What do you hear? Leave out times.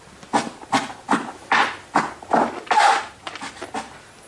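A dancer's feet and body moving on the floor.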